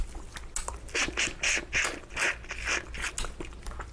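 Close-miked wet mouth sounds of sucking on and chewing soft, gelatinous spicy braised ox foot: an irregular run of short squelching, smacking sounds.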